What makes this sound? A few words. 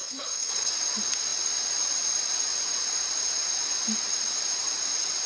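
siamang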